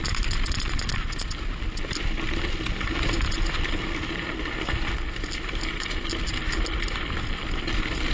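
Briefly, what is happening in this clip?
Mountain bike descending a dirt singletrack: tyres rolling over the dirt, with the bike's chain and frame rattling and clattering over bumps.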